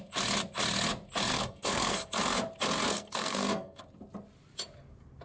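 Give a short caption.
Cordless impact wrench driving the sway bar end link nut down on its stud in short trigger bursts, in two runs.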